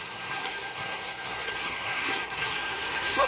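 A fountain firework (anar) hissing steadily as it burns. Near the end a high-pitched voice cries out once, for about half a second, and this is the loudest sound.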